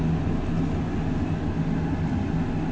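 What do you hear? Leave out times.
A steady low machine hum.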